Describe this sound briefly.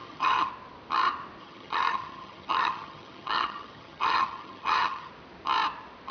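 Common raven calling.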